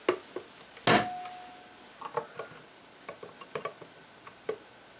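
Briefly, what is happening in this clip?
Small hard clicks and taps of hand work on the binding posts and hardware of a wooden amplifier cabinet.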